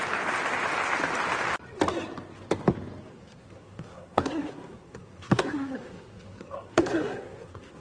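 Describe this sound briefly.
Tennis rally on a clay court.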